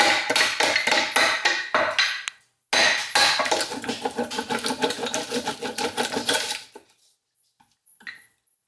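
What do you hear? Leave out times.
Wooden rolling pin rolled hard back and forth over a giant hard-candy lollipop in a plastic bag on a marble counter, giving a fast, rattling run of knocks with brief pauses, crushing the candy into chunks.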